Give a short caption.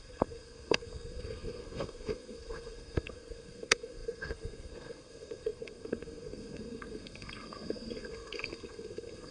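Muffled underwater ambience in a shallow creek, heard through a submerged waterproof camera: a steady low hum with scattered sharp clicks and ticks.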